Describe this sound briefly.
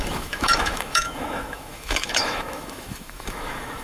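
Irregular clicks, knocks and rustling from moving about and handling camera gear.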